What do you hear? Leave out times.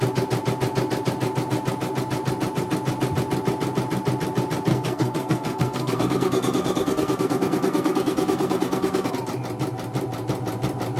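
CNY portable computerised embroidery machine stitching a design: rapid, even needle strokes over a motor whine.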